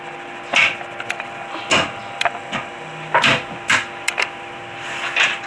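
About six sharp clicks and knocks at uneven intervals, like small objects being handled and set down, over a faint steady hum.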